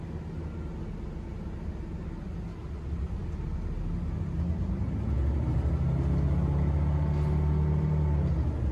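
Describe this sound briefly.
Cabin sound of a Grande West Vicinity CNG bus under way, its Cummins B6.7N inline-six natural-gas engine and Voith four-speed automatic pulling the bus along over road noise. The engine note rises in pitch as the bus accelerates and drops back several times.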